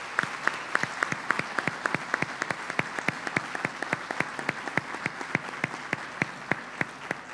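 A small audience applauding, with individual hand claps standing out, dying down near the end.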